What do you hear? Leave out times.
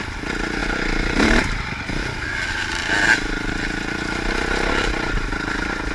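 Dirt bike engine running under way, its pitch rising and falling with the throttle, with frequent clattering knocks as the bike rides over rough trail ground.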